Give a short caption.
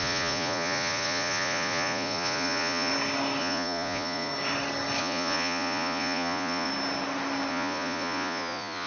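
Dyson DC04 upright vacuum cleaner running steadily, sucking loose dirt and grit off a rug through its crevice tool.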